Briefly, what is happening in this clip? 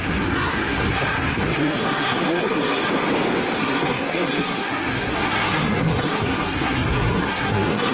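Heavy earthmoving machinery at work: crawler bulldozer and dump truck diesel engines running under load with clattering tracks, and a reversing alarm beeping steadily through much of it.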